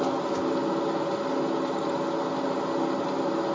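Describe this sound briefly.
Drilling machine spindle running steadily with a small drill bit fed down through the cast alloy oil pump body and drawn back out, opening the oil feed hole.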